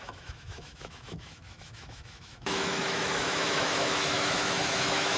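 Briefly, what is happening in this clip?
Pressure washer jet spraying water against a car's bare rear body panels, a steady hiss.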